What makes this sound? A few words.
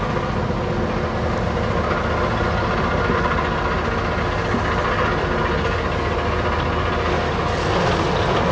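dump truck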